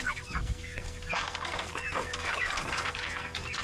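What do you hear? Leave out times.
A flock of chickens clucking and calling all together, many short overlapping calls, with many small clicks mixed in.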